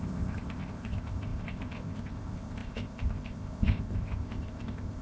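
Computer keyboard being typed on in light, irregular key clicks, with one louder knock about three and a half seconds in, over a steady low electrical hum.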